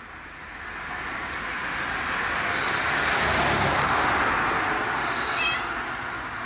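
A vehicle passing on a road: its noise swells over a few seconds and then fades. A domestic cat gives one short, high meow about five seconds in.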